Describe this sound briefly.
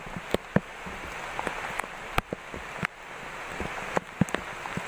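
A blade chopping green bamboo.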